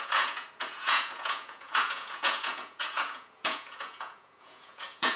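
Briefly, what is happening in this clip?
Metal folding camp-table legs and slat top clicking and clattering as the legs are pushed and slid into the holes along the slats: an irregular string of sharp clicks and scrapes.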